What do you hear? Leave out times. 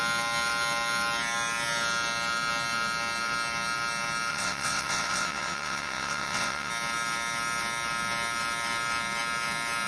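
TRU cordless hair clipper with a guard comb, running with a steady electric buzz as it is drawn up through short hair at the back of the head. Its tone dips briefly a few times.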